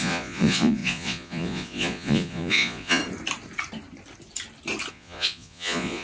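People eating rice and curry with their hands from metal plates: wet mixing and chewing sounds, broken by irregular small clicks of hands and spoon against the plates. One sharper click comes near the middle.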